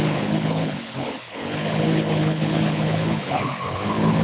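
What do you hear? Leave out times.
Honda GX35 single-cylinder four-stroke brush cutter running at high speed while cutting grass.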